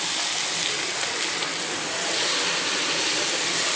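Onions, tomatoes and spices frying in oil in a pan, a steady sizzling hiss, as ground mint and coriander paste is added to the masala.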